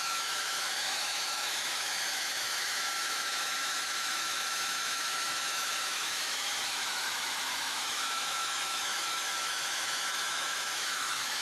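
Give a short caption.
Small handheld hair dryer running steadily, drying wet paint. A steady rush of air carries a thin, constant whine, and its tone wavers slightly as the dryer is moved over the surface.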